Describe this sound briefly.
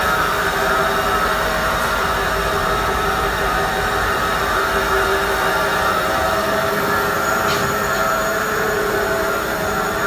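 Vertical revolving contour cutting machine running steadily during a foam cutting test: a continuous mechanical whir with several steady tones, as its blade cuts a single layer of PU-fabric-combined flexible foam.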